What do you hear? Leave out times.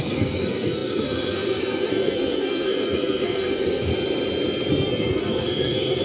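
Wind buffeting the microphone in gusts, with a faint high turbine whine from a model jet engine rising slowly in pitch.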